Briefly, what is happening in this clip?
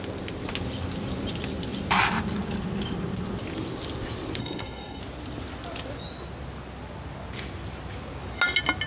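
Wood fire crackling under a clay stove.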